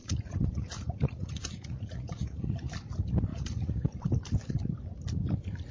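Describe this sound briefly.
Wind buffeting the microphone in a loud, uneven low rumble, with sea water washing against rocks and scattered short sharp clicks.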